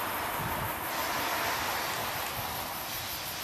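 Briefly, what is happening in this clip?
C57 steam locomotive working hard as it approaches, its exhaust a steady rush that swells and eases.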